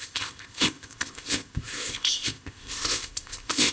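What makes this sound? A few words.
slime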